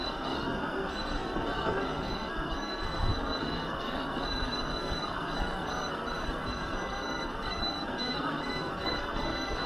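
Steady background noise with faint, high, steady tones, and a single knock about three seconds in as a tripod and laser level are handled.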